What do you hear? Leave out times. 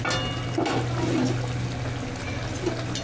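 Chicken frying in spice paste, sizzling in an aluminium karahi on a gas stove, over a steady low hum.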